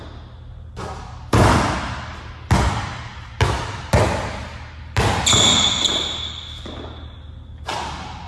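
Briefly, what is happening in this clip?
A basketball bouncing and being dribbled on an indoor court, each bounce echoing in a large gym, with short high squeaks of sneakers on the floor between them.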